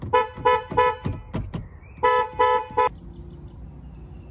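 A newly fitted replacement car horn sounding in short toots: three quick ones, a pause of about a second, then three more. The horn works again after the old one stopped honking.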